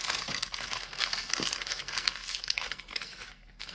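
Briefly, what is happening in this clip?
Thin plastic bag crinkling and rustling as gloved hands pull a part out of it.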